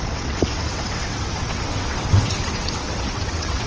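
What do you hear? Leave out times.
Rain falling steadily, an even hiss with scattered drops tapping on a surface and a few louder taps.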